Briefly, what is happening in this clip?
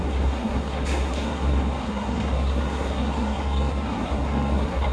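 Heavy diesel earthmoving machinery running steadily with a deep, continuous engine rumble, and a couple of sharp knocks.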